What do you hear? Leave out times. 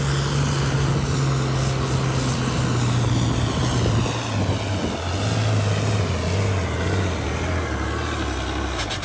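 International Harvester 1066 farm tractor's turbocharged six-cylinder diesel running flat out under heavy load as it drags a weight-transfer sled down a pulling track.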